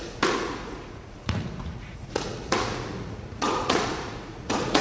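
Squash ball struck back and forth in a warm-up: sharp knocks of racket on ball and ball on the court walls, each ringing on in the enclosed court, about nine of them, several in quick pairs.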